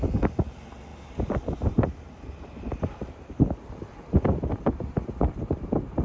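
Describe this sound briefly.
Wind buffeting the microphone in irregular gusts, with low rumbles and sharp blasts.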